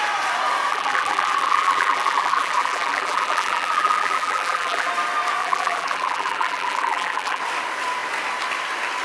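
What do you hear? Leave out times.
Audience applauding steadily for a long stretch.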